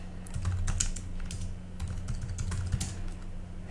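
Typing on a computer keyboard: a run of irregular keystrokes entering a username and password at a terminal prompt, over a steady low hum.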